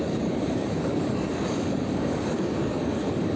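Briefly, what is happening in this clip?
Hopper cars and tank cars of a freight train rolling past, a loud, steady rumble of steel wheels on the rails.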